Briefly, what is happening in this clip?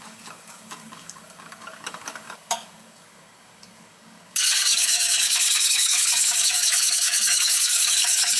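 Kitchen prep sounds. First a couple of knocks as bean sprouts are dropped into a pot.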